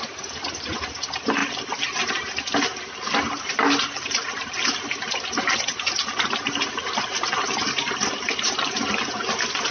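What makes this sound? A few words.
spatula in pan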